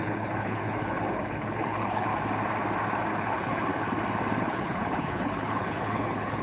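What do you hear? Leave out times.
Helicopter hovering, a steady drone of rotor and engine with a constant low hum.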